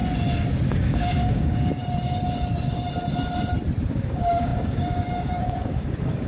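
Rumble of a freight train's last covered gondolas rolling past over the rails, with a few clicks from the wheels over the joints and a steady high squeal from the wheels that breaks off and comes back several times. The rumble drops about one and a half seconds in as the end of the train goes by.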